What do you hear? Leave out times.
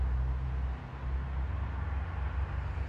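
Steady outdoor rumble of road traffic, heaviest in the low end.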